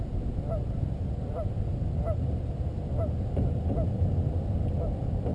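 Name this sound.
animal calls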